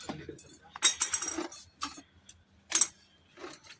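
Metal hand tools clinking and clattering as they are rummaged through in a soft tool bag: a handful of separate sharp clatters, the loudest about a second in and another about three seconds in.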